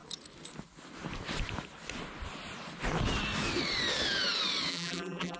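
Baitcasting reel's spool spinning out as a lure is cast: a whirring whine that falls steadily in pitch over about two seconds as the spool slows, followed by a sharp click. Small handling clicks come before the cast.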